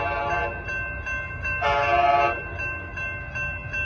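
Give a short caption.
Grade-crossing bell ringing steadily while an Amtrak Capitol Corridor train approaches at about 70 to 80 mph, its cab car horn sounding a series of blasts that grow louder. The last blast drops in pitch as the cab car passes, with the rush of the passing bi-level cars.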